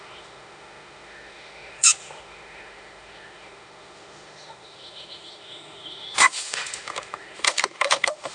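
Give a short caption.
Birds chirping, cut by sharp gunshot-like cracks.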